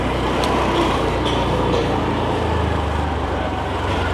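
A steady low engine hum under street noise; the hum shifts about two and a half seconds in.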